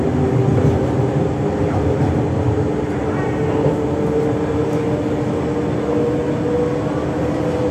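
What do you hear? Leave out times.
Stationary Z 20500-series (Z2N) double-deck electric multiple unit humming at the platform.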